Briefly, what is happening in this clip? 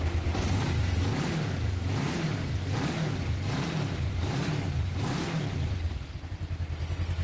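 Kawasaki GPZ500S parallel-twin motorcycle engine idling steadily.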